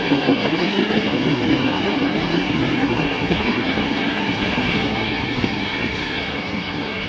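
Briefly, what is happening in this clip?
PKP EP09 electric locomotive and its passenger coaches passing at speed.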